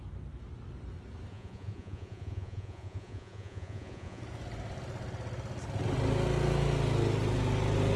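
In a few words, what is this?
car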